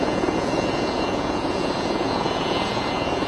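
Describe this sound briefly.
Jet aircraft noise in three cut-together parts: first a steady, even rush of air and engine noise as heard in flight.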